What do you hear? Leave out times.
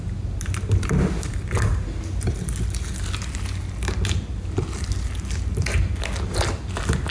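Hands squeezing and kneading slime mixed with glitter and sequins.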